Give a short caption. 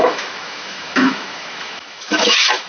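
Scissors cutting a paper template.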